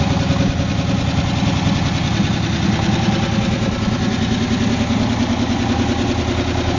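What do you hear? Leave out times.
1962 Ford Econoline pickup's inline-six engine idling steadily.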